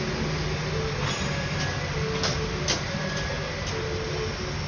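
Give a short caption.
Disneyland monorail train rolling slowly backward while its tow tractor pushes it: a steady low engine-and-rolling rumble.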